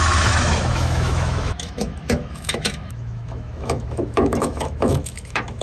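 A bunch of keys jingling, and a key clicking and rattling as it goes into and turns in the cab door lock of a Tata tipper truck. Before it, a loud steady hiss over a low hum cuts off abruptly about two seconds in.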